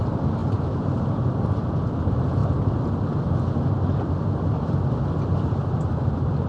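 Steady wind rumble buffeting the microphone, over the wash of sea water against a concrete breakwater.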